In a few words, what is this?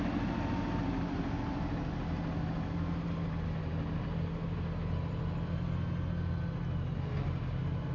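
tractor engine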